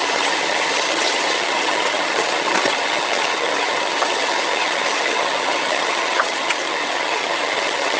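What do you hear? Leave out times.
Butter and vegetable oil sizzling steadily in a wok over high heat, with a few short knocks of a wooden spatula against the pan as it is stirred.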